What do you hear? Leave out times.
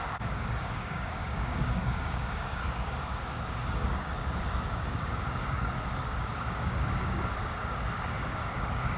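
Passenger train running at steady speed: a continuous low rumble of wheels on the track, with a steady hum above it.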